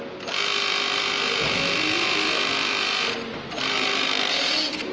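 ViBeMac V364.1 flat-bed chainstitch unit running at high speed, sewing stretch denim: a run of about three seconds, a brief pause, then a shorter run of about a second. Steady factory machine hum underneath.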